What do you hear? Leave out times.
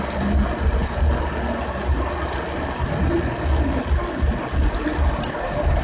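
Eating sounds: ramen noodles slurped and chewed, with a few light clicks of spoon and fork against the bowl, over a low rumble that comes and goes.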